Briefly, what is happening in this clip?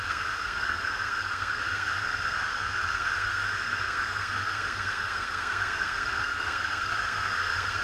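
Motorcycle cruising at a steady speed, heard from on the bike.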